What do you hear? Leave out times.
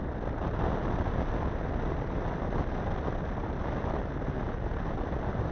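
Onboard sound of a large RC model airplane flying touch-and-goes: its engine running under heavy wind rush on the microphone.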